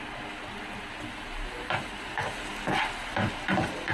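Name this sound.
frying pan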